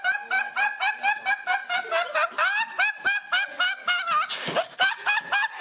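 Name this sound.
laughter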